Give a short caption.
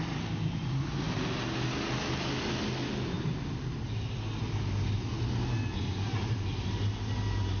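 A monster truck's engine running loud and revving as the truck drives around a dirt arena floor.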